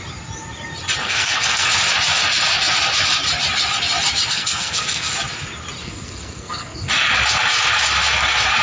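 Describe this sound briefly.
Tin-can bird-scarer rattles strung across a rice paddy, clattering in two spells as their rope is jerked.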